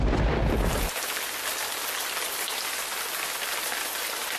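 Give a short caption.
Thunder rumbling in two long, deep peals.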